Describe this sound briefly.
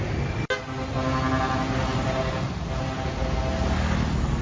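Road traffic with container trucks and motorbikes passing: a steady low rumble of heavy engines and tyres.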